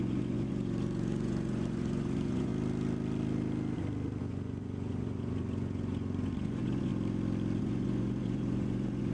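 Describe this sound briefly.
2003 Honda Shadow 750's V-twin engine running at cruising speed, its pitch dropping and climbing again a few times as the throttle changes. Wind and road noise run under it.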